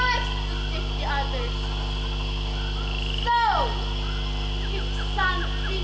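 Teenage girls' voices making short vocal sounds, with one loud cry about three and a half seconds in that falls steeply in pitch. A steady low hum runs underneath.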